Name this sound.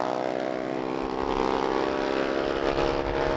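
mini bike engine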